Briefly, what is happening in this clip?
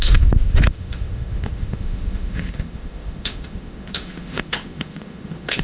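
Scattered sharp metal clinks and taps of a spanner and hands against an aluminium Vespa engine crankcase while a crankshaft oil seal is pressed into its seat.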